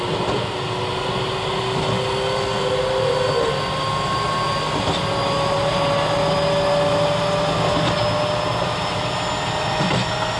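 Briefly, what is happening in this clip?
Keio 7000-series electric train accelerating, heard from on board: the traction motor whine climbs steadily in pitch, several tones rising together over a steady low running rumble.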